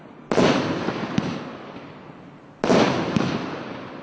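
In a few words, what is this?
fireworks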